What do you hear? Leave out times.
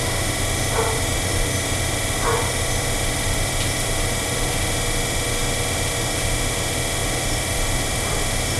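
Electric potter's wheel running at steady speed, a constant low hum throughout.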